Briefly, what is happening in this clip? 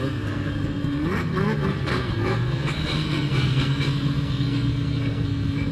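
Snowmobile engines idling and running steadily, led by the close sound of a Polaris Indy Lite 340's two-stroke engine.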